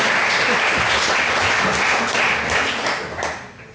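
Audience applause in a lecture hall, many hands clapping at once, dying away in the last second.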